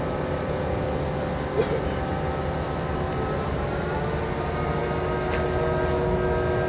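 Mobile crane's engine running steadily under load while it hoists a precast concrete slab, a constant hum with a few held whining tones, one of which drifts upward about four seconds in. A sharp click cuts through about two seconds in, with fainter clicks later.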